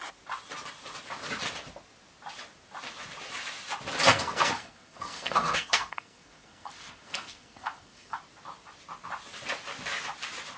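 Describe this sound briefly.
Rustling, scratching and clicking from the fabric cover of a rotary cat toy as a cat paws and pounces on it, coming in irregular bursts.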